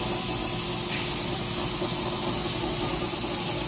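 Transmission valve body test stand running: a steady machine hum under a continuous hiss of transmission fluid spraying inside the enclosure.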